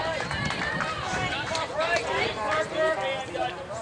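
Several voices of spectators and players overlapping, calling out and chattering at a baseball game.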